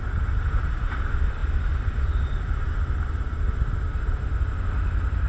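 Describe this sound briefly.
Vintage Dodge Power Wagon truck driving at a steady pace: a continuous low engine and drivetrain rumble with a steady rushing noise above it.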